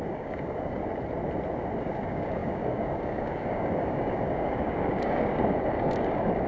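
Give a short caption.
Wind rushing over the camera microphone of a moving bicycle, mixed with the rumble of its tyres on the lane.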